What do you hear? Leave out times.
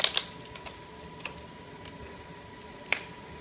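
Stiff card pages of a pop-up book being unfolded by hand.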